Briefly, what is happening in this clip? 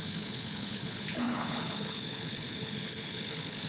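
Steady hum and bubbling of aquarium aeration and filters in a fish room.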